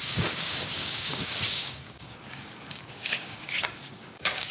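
A cloth wiped briskly in repeated strokes over a dried, scraped-back patch of joint compound on plasterboard, dusting it off before the top coat. The rubbing stops about two seconds in, followed by a few faint scrapes and taps as compound is scooped from a plastic tub.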